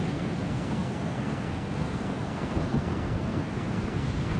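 Big hurricane-swell surf breaking and washing in a steady roar, with wind rumbling on the microphone.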